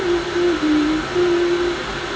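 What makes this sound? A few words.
humming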